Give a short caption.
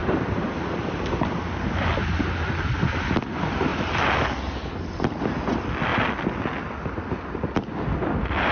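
Fireworks going off: many sharp bangs and crackles from bursting shells in quick succession.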